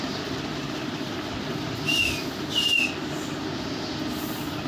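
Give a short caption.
Alexandrine parakeet giving three short whistles, each a single slightly falling note.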